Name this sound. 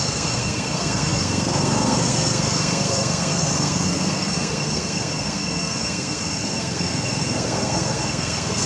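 ambient noise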